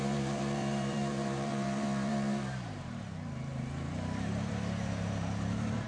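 Side-by-side UTV engine revving hard while the machine is bogged down in deep mud: it climbs to high revs and holds there, drops to a lower steady speed a little after two seconds in, and eases off again near the end.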